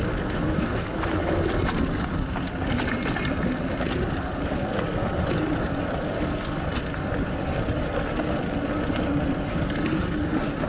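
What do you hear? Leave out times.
Fatbike riding over a dirt forest trail: steady rolling noise from the wide tyres with scattered knocks and rattles over bumps, and a drone that rises and falls in pitch with speed.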